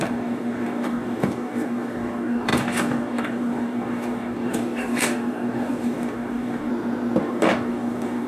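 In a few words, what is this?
electric screwdriver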